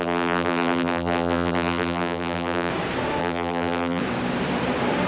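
Steady rushing background noise with faint, scattered tones beneath it.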